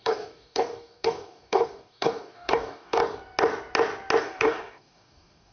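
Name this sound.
wood strikes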